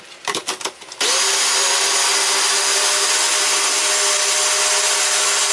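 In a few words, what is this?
food processor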